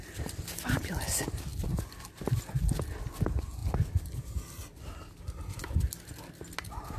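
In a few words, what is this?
footsteps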